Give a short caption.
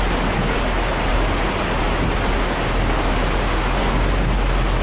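Steady rushing noise of a shallow river, with the low rumble of an SUV's engine underneath as it drives through the creek bed.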